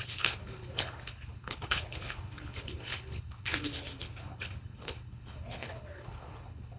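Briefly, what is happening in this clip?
Small objects being handled at close range.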